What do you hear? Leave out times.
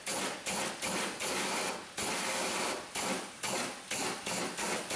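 Heater-core flush gun blasting compressed air mixed with water into the engine's cooling passages, a loud spraying hiss.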